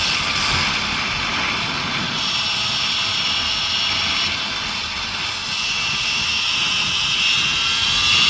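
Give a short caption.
Motorbike riding along a paved street, heard from the rider's helmet.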